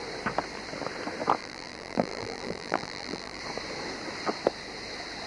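Footsteps crunching on dry leaves and twigs, heard as irregular crackles, over the steady rush of a small stream.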